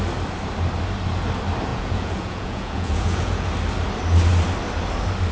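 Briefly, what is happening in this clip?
Toronto subway T-1 series train running between stations, heard from inside the car.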